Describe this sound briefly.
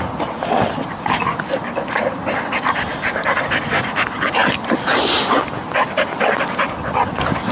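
Two young dogs play-wrestling at close range, panting heavily amid irregular scuffling and snuffling noises.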